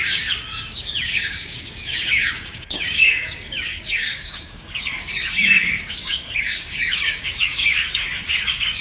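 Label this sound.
birds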